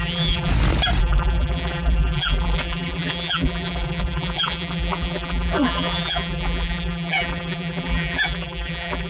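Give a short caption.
Mute swans and their grey cygnets feeding at the water's edge, with a few short curved calls from the birds.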